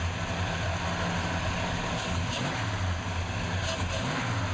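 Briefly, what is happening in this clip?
Fuel-injected 7.4-litre (454) Vortec V8 of a 1970 Chevelle running through headers: steady idle with several throttle blips that rise and fall in pitch.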